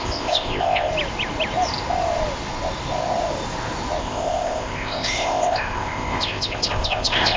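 Dove cooing: a low, soft note repeated about once a second. Small birds add quick runs of high, falling chirps about half a second in and again near the end.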